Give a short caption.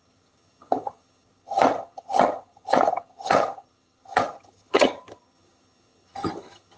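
A kitchen knife slicing fresh ginger on a plastic cutting board.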